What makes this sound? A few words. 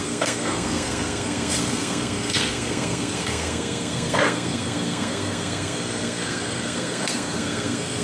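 ice shaver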